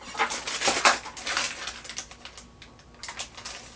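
Plastic blind-bag packets crinkling and rustling in hands as they are handled and opened, an irregular run of crackles that thins out for a moment past the middle and picks up again near the end.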